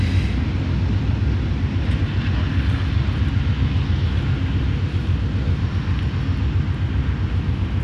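Train moving slowly along the track, a steady low rumble.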